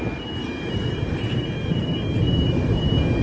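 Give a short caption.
Spirit of Queensland tilt train rolling over a level crossing.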